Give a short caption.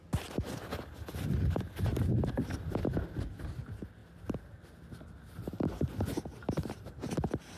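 Footsteps and phone handling noise.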